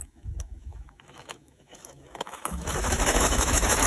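Footsteps on loose volcanic gravel, faint separate crunches at first. About two and a half seconds in, a louder steady rushing noise, strongest in the lows, comes in over them.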